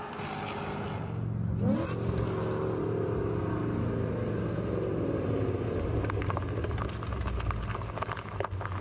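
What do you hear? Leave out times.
Straight-piped Ford Mustang GT's 5.0 V8 under hard acceleration. The pitch climbs with the revs and drops sharply at each upshift, several times over.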